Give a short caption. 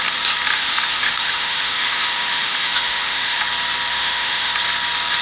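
Motorboat under way at speed: steady engine and rushing wake noise.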